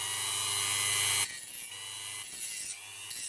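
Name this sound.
rotary tool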